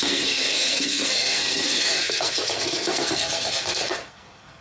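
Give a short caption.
Small geared servo motors of a micro:bit MOVE mini MK2 robot buggy driving its wheels in bursts, a fast ticking gear buzz.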